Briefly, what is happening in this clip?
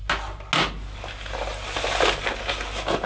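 Scattered clicks, knocks and rustles of objects being picked up and handled at a desk.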